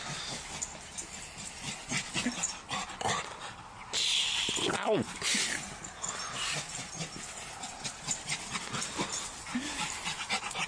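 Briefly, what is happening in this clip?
Small Lhasa Apso–Shih Tzu cross dog panting, with faint soft sounds of it moving about on grass.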